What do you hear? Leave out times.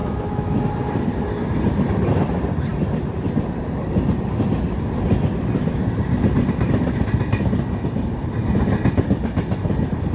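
WDP-4D diesel locomotive's horn sounding two blasts.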